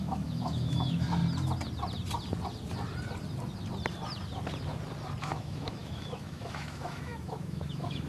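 Domestic chickens clucking, with many short high chirps and peeps scattered throughout.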